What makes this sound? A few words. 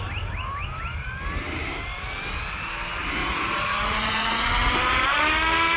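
RC helicopter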